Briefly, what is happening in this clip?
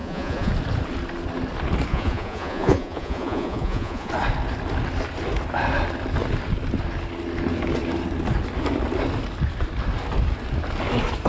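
Mountain bike rolling fast down a dirt trail: steady wind rush on the microphone, with the tyres and frame rattling over the rough ground and a few louder knocks from bumps and landings.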